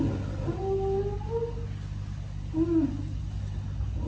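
A woman's voice moaning in pain in several drawn-out, closed-mouth moans, one held for about a second, over a steady low hum.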